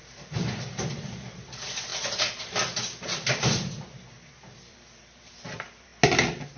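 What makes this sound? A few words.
water tap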